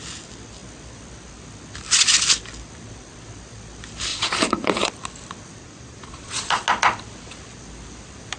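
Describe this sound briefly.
Small plastic topping containers being handled and opened, with foam beads, sequins and glitter shaken out onto slime in glass dishes, heard as short, separate rattling and crinkling bursts.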